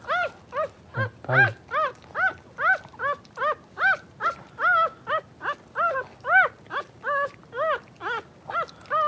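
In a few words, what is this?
puppy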